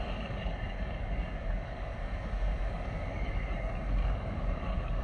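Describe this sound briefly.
KTM 390 Adventure's single-cylinder engine running steadily at road speed, with wind buffeting the microphone.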